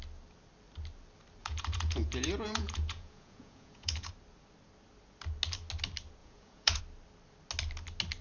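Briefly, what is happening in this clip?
Computer keyboard typing in short, irregular runs of keystrokes with dull thumps, as a shell command is typed into a terminal and entered.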